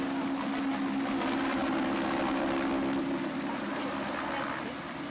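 An engine running at a steady pitch, loud at first and fading about three seconds in.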